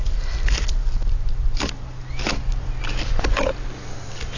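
Filleting knife ticking and scraping along a barramundi's backbone and rib bones, about six short sharp clicks at uneven intervals. A low steady rumble runs underneath.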